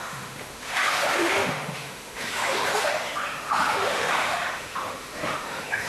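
Footsteps splashing and wading through shallow water on a flooded bunker floor: a few separate sloshing steps about a second apart.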